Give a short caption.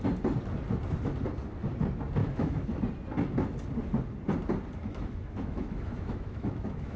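Onboard running sound of a Sotetsu New 7000 series electric train with a Hitachi early GTO-VVVF inverter: the inverter's tones slide slowly down in pitch as the train slows, over a steady wheel and rail rumble with frequent clicks from rail joints.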